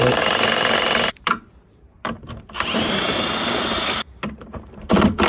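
Milwaukee M12 Fuel cordless driver spinning out 10 mm bolts, running in three bursts of a second or so each with short pauses between; the last burst is louder and rougher.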